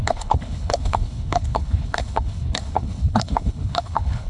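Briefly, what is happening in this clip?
Friesian horse walking on an asphalt road.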